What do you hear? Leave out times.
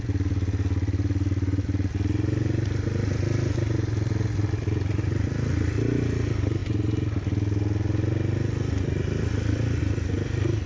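Quad (ATV) engine running under way offroad, a steady drone whose pitch rises and falls a little with the throttle.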